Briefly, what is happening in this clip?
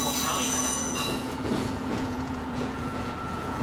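Kiha E130 diesel railcar moving on a shunting run through the station yard.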